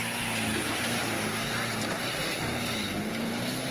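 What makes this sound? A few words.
truck engine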